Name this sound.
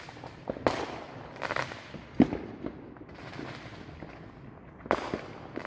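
fireworks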